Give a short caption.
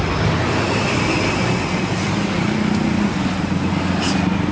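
Heavy diesel trucks grinding uphill under load, their engines running with a steady low drone, mixed with passing car and motorbike traffic and a vehicle horn toot.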